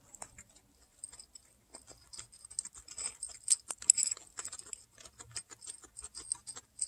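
Guinea pig eating dry food pellets and oats from a dish: quick, irregular crisp crunching clicks, busiest about three to four seconds in.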